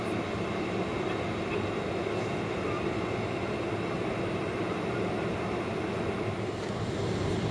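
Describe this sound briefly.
Steady engine and airflow noise inside the cabin of a Boeing 767-300ER on approach.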